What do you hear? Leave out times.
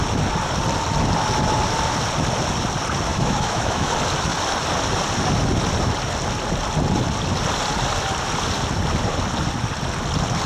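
Taipan catamaran sailing at about 9 to 10 knots: steady rush of water past the hulls, with wind buffeting the microphone.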